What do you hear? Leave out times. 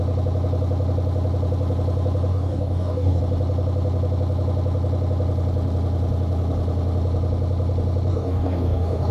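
Rover P6's 3.5-litre aluminium V8 engine, out of the car, idling steadily at an even speed.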